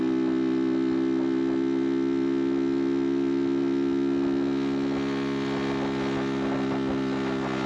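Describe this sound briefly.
Kawasaki Z125's single-cylinder 125cc four-stroke engine, fitted with a Delkevic aftermarket exhaust, running steadily under way at riding speed.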